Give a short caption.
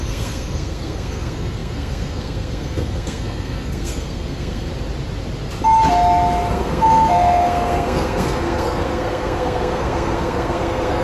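MTR C-train subway car running and slowing into a station with a steady low rumble.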